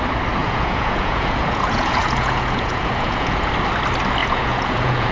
Drava river, Slovenia - flux
from very near - subtle waves